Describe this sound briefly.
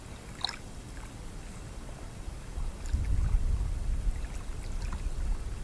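Ocean surf: small waves breaking and washing up a sandy beach, with a low rumble that swells and fades.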